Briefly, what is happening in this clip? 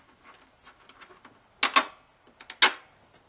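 Irregular metallic clicks and clinks of a small wrench loosening and tightening the lead nuts on a Hobart MIG welder's polarity terminal block, as the leads are swapped from flux-core to solid-wire gas polarity.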